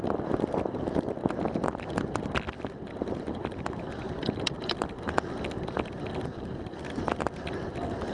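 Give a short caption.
Riding noise from a bicycle-mounted camera rolling along a paved path: a steady rush of wind buffeting the microphone and tyre noise, with frequent sharp clicks and rattles from bumps in the pavement.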